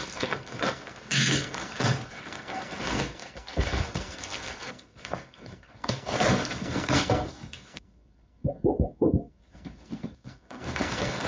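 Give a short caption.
A utility knife cutting packing tape and plastic wrap, and a cardboard box being opened and handled. The sound is an irregular run of scrapes, rustling, crinkling and knocks.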